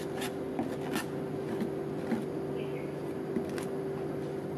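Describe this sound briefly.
Metal spatulas scraping, chopping and tapping on a stainless-steel rolled-ice-cream cold plate as the frozen mix is spread out, with many irregular sharp clicks over a steady hum.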